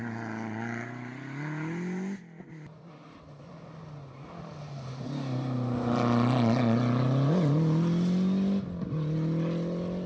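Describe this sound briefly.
Lancia Delta Integrale 16V rally cars' turbocharged four-cylinder engines, revving hard and dropping repeatedly as they are driven flat out through the stage's bends.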